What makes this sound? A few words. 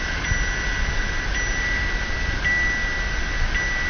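car chime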